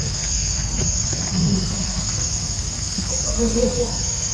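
Steady high-pitched chorus of forest insects, rising and falling slightly in strength.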